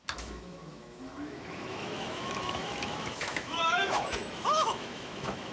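Wall-mounted hair dryer switched on suddenly about half a second in, then blowing steadily with a faint rising whine as it spins up. A man's drawn-out cries and wails join over it in the last couple of seconds.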